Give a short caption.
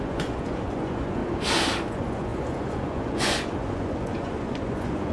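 Metal clinks and knocks as a tractor PTO shaft yoke is handled in a steel bench vise and lifted out.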